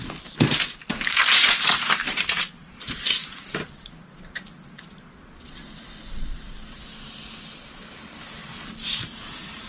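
A finger blade slicing through wrapping paper along the edge of a poster board, the paper scraping and tearing as the excess strip comes away. The cut is loudest about one and a half seconds in, with a few softer paper scrapes and rustles after it.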